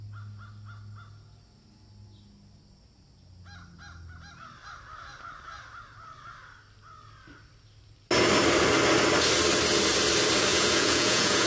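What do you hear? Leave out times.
A sandblasting gun in a blast cabinet, blasting rust off the stamped steel frame half of an old Daisy airgun.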